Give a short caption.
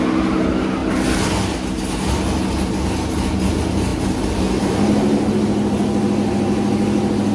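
Supercharged 4.8-litre LS V8 with an Eaton M90 Roots blower running steadily on an engine dyno, a check run after fitting 799 cylinder heads.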